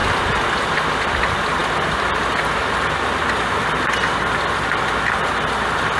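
Rain falling steadily on window glass: an even hiss, with a few sharper drop ticks in the second half.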